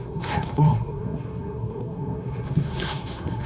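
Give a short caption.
Blue painter's tape being pressed, peeled and smoothed onto a stainless steel tumbler: irregular light crackles, rustles and small clicks.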